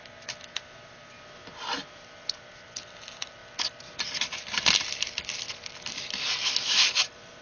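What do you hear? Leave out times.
Packed snow crackling and scraping against a metal sheet as a snowball is held in a lighter flame and pressed down.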